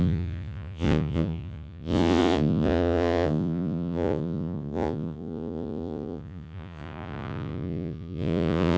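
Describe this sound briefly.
SSR 125 pit bike's four-stroke single-cylinder engine revving up and down over and over as it is ridden.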